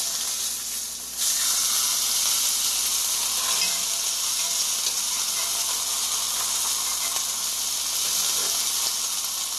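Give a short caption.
Beef roast searing in a hot cast-iron skillet: a steady sizzle of fat and juices, broken by a few sharp clicks as metal tongs and a knife touch the pan.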